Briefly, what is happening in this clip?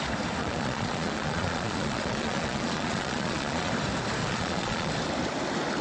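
Rocky stream rushing over stones in small rapids: a steady noise of running water that shifts slightly in tone a few times.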